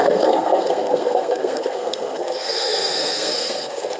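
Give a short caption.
Scuba diver breathing through a regulator underwater: a short high hiss on each inhale.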